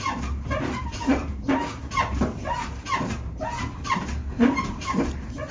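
Elliptical trainer squeaking rhythmically in time with the strides, about two squeaks a second, over a low hum.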